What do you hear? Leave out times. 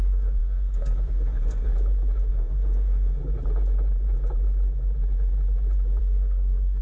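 Toyota four-wheel-drive vehicle driving over a rough lava-field track: a steady low rumble of engine, tyres and wind.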